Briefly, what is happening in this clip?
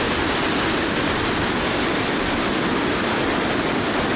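Ocean surf washing over and around rocky ledges.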